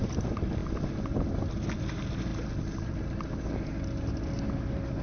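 A fishing boat's motor running steadily at trolling speed, with wind noise on the microphone and a few faint ticks of a jacket brushing against it.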